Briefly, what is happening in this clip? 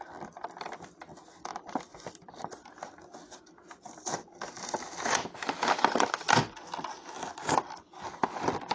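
Cardboard-and-plastic blister packaging of a Hot Wheels 5-pack being handled and opened by hand. Scattered light clicks and scratches come first.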